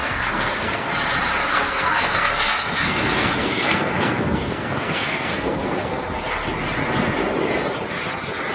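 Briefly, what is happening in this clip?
Kingtech K140 model jet turbine of an F1 Fortune RC jet running in flight, swelling and easing in loudness as the jet passes and turns overhead, with a sweeping, phasing whoosh as it moves.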